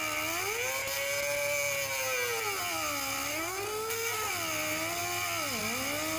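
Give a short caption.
A high-speed power cutting tool slicing through the steel outer sill panel of a car. Its whine sags in pitch each time it bites into the metal and climbs back as it eases off.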